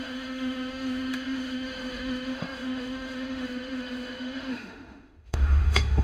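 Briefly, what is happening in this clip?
Philips countertop blender running steadily, puréeing ripe plantain, with a steady motor hum.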